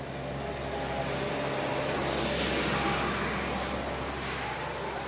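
A vehicle passing: a broad rushing noise swells to a peak about halfway through and fades away, over a steady low hum.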